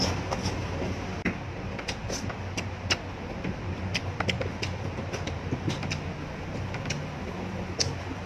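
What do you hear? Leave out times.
Close-miked mouth noises of someone chewing noodles: sharp wet clicks and smacks at an irregular pace, over a steady low hum.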